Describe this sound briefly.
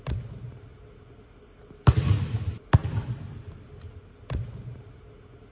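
A basketball bouncing on a hardwood court, echoing in a large empty arena.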